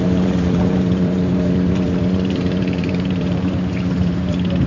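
A boat's engine running steadily, heard across open water as a constant low drone with overtones.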